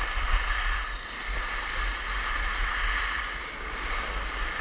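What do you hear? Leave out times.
Skis sliding and carving on groomed piste snow, a continuous scraping hiss, with wind rumbling on the microphone and a few sharp knocks.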